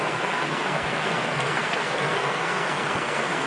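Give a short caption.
Trout stream water running steadily over a riffle.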